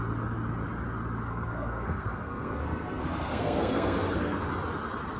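Road traffic: a steady engine hum, with a car passing that swells to its loudest about three and a half seconds in and then fades.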